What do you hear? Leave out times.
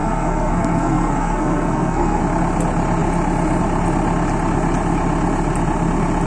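Backhoe loader's diesel engine idling steadily.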